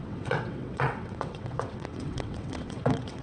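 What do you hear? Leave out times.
A metal spoon stirring thick semolina dosa batter in a stainless steel bowl, with irregular clinks and knocks of the spoon against the bowl's sides amid the wet batter sounds.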